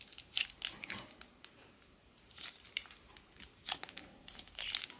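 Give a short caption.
Plastic dressing packet from a Caesar salad kit crinkling as it is squeezed by hand, a faint, irregular scatter of crackles.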